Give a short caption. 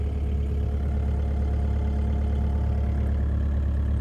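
2006 Bobcat 331G mini excavator's engine running steadily, heard from the operator's seat.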